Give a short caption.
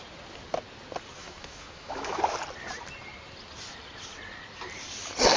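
Steady loud hiss from a faulty microphone.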